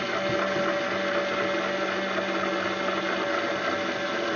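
Small electric motor of a toy egg-decorating spinner running steadily, a whirring hum as it turns an egg against marker tips.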